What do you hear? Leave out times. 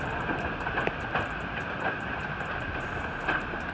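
Steady rushing roar of the flooded, glacier-fed Waiho River in spate, as heard from its bank, with a few faint clicks.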